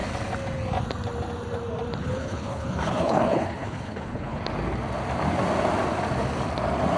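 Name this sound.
jeep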